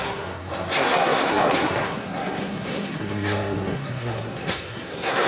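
Warehouse loading noise: an engine hums low and steady under sharp knocks and clatter, with two longer stretches of rough scraping noise, about half a second in and near the end.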